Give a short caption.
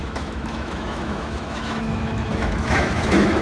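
Steel scrap clanking, scraping and crunching as the orange-peel grab of a stationary material handler crane digs into a scrap pile and lifts a load, over the crane's steady drive hum.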